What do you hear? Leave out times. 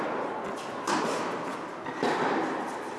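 Tennis ball hits and bounces in a rally.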